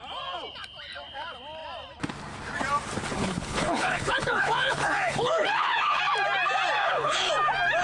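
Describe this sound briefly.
Several people talking and calling out over one another, with no single clear voice.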